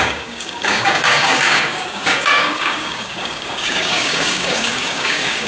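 Several sharp knocks and clinks of kitchenware being handled, clustered between about a half and two and a half seconds in, over a steady watery wash of noise.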